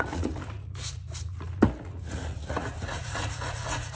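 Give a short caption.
Small wire brush scrubbing rapidly back and forth over wet, puttied veneer, a continuous scratchy rubbing that works old wood putty off the surface.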